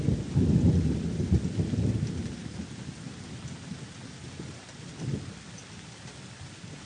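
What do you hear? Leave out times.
Thunderstorm.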